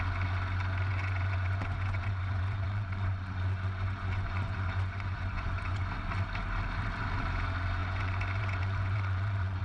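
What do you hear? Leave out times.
Briggs & Stratton LO206 single-cylinder four-stroke go-kart engine running steadily at racing speed, picked up by a camera on the kart's front fairing.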